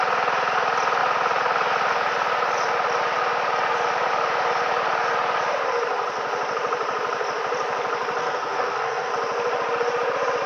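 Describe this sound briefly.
TVS XL 100 moped's small single-cylinder four-stroke engine running along a dirt track.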